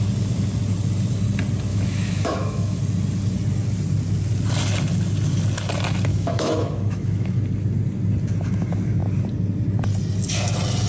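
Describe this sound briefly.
Hot oil sizzling and bubbling steadily as battered pieces deep-fry in a steel karahi.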